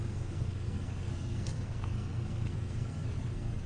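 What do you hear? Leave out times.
Steady low electrical hum over room noise.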